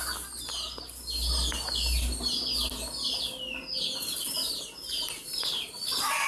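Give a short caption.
Dense chorus of small birds chirping rapidly and without pause at dusk.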